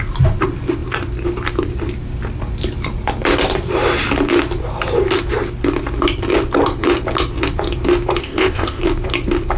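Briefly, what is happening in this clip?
Close-miked chewing and crunching of a macaron.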